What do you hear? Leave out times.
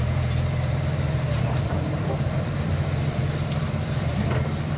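Liebherr 964 crawler excavator's diesel engine running steadily under load as the machine tracks along, with occasional clanks from the tracks.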